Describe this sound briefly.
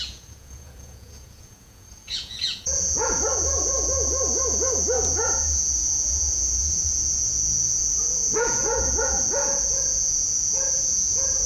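Birds chirping in quick repeated call series.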